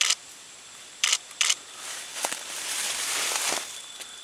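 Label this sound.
insect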